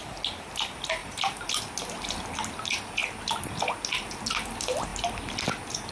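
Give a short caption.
Water dripping and splashing from the cups of a homemade garden water wheel into a plastic trough of water below.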